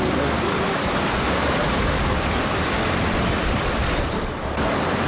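Fast mountain stream rushing over rocks close by, a steady wash of water noise that turns briefly softer about four seconds in.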